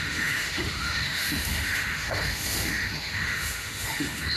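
Wind rumbling on the microphone, with a few faint, scattered bird calls.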